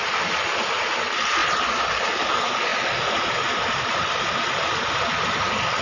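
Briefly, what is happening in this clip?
Steady rush of running stream water.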